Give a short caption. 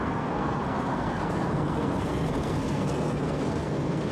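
Trams running along street track, their wheels rumbling on the rails.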